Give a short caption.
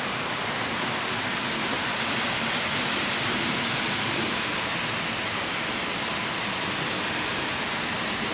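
Steady rushing roar of the Schleierfall, a tall waterfall in a rocky mountain gorge, an even wash of noise that doesn't change.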